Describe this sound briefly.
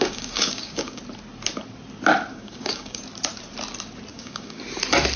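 Plastic shrink-wrap on a cardboard box being picked at with keys and torn.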